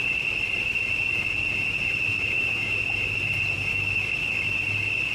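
Crickets chirring in a steady, unbroken high-pitched chorus.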